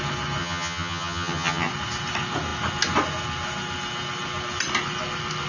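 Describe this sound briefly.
Metal spoon clicking and scraping against a stainless steel pan while stir-frying greens and ground meat, over a steady hum.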